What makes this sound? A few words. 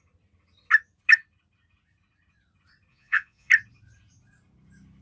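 bulbul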